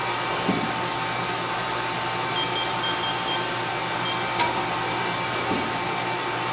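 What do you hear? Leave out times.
Mori Seiki NT3200 multi-tasking turning-milling centre running with a steady machine hum made of several fixed tones.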